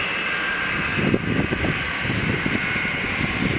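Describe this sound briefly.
Boeing 737-300's CFM56 turbofan engines running at low taxi thrust: a steady jet whine made of several tones that slowly fall in pitch, over a rushing hiss, with uneven low rumbling now and then.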